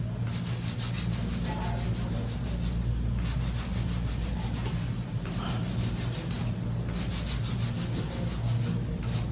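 A flat hand file rasping across a long acrylic nail in quick, repeated back-and-forth strokes, smoothing the surface to an even curvature, with a few brief pauses. A steady low hum runs underneath.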